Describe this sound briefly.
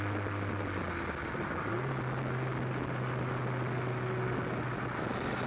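Exhaust of a Dodge Aries with a turbocharged Shelby Z four-cylinder, heard from a microphone under the car at the trailer hitch while driving.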